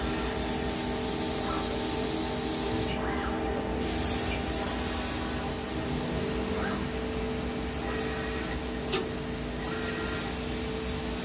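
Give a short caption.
Fiber laser cutter cutting a metal sheet: a steady hiss of assist gas and cutting over a steady machine hum, with a few sharp clicks.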